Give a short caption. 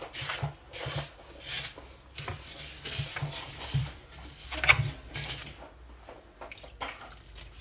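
A hand rubbing and stirring flour and fine semolina with water in a wooden bowl, gathering the dough without kneading: irregular soft scraping and rustling strokes against the bowl.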